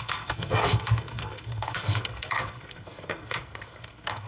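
Irregular clicks and light clatter of hand tools being picked up and handled, with a few short scrapes.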